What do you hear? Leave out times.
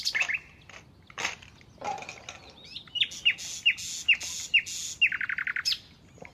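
A small songbird singing.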